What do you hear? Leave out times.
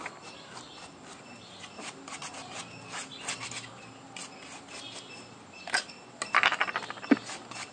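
Cuttlebone being scraped with a blade: quick, repeated rasping strokes shaving the chalky bone to powder.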